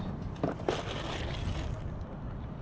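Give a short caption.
Plastic toys being handled and rummaged in a cardboard box.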